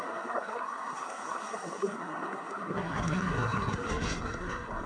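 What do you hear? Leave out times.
Scuba diver breathing through a regulator underwater: three breaths, each a hissing inhale and a low, bubbling exhale.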